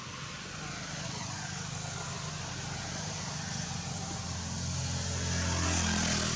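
A motor vehicle passing by: its engine and tyre noise grow louder, peak about six seconds in, then fade away.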